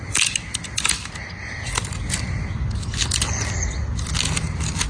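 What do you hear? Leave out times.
Screwdriver prying and scraping at a plastic shipping plug on top of a Drummond shallow well pump: a run of sharp clicks and snaps.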